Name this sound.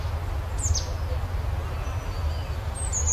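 bird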